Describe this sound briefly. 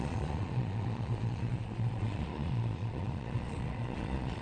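Double-stack intermodal freight train passing close by at speed: a steady, loud rumble of the well cars with irregular clatter from the wheels on the rails.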